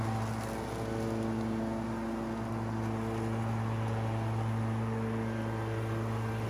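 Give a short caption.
Zero-turn riding mower's engine running steadily under load as it mows, its hum rising and falling slightly.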